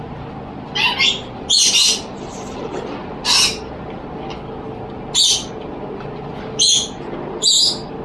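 A bird giving short, harsh calls at irregular intervals, about eight in all and some in quick pairs, over a steady low background hiss.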